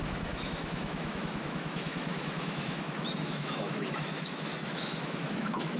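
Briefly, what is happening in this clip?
Steady, fluttering low rumble of outdoor noise on a boat on the water, with faint, scattered high chirps.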